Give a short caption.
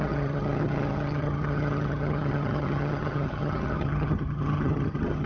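Motorcycle engine running at low speed over a rough, rocky dirt track.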